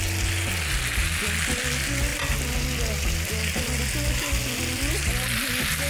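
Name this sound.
knife chopping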